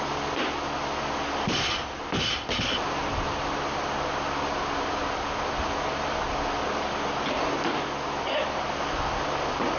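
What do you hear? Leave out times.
Loaded barbell with bumper plates knocking and being set down on a lifting platform during snatch deadlifts.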